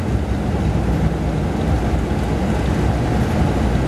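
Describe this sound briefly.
Mercedes-Benz O-500RSD double-decker coach running at a steady speed, heard from inside the upper-deck cabin as a steady low rumble of engine and road noise.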